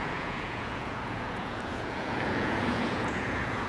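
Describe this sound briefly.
Steady traffic noise from cars passing close by on a busy multi-lane road.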